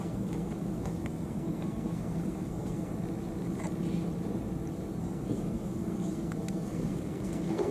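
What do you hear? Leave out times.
Steady low mechanical hum with a few faint, short clicks.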